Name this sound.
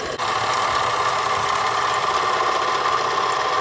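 metal lathe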